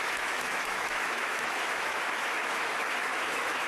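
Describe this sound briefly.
Audience applauding, a steady even clapping from a large seated crowd.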